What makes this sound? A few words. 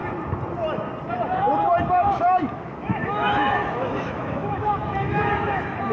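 shouting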